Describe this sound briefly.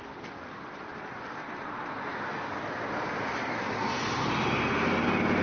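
An older two-door car driving past on a wet road.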